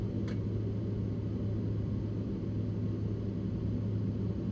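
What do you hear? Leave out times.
Cabin noise inside a Boeing 767-300ER on the ground before takeoff: a steady, loud low rumble of engines and airframe.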